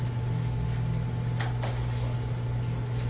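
A steady low electrical hum with a few faint, brief clicks over it.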